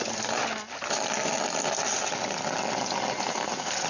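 Steady rushing, bubbling water in a tarpaulin catfish pond, with a short lull about a second in.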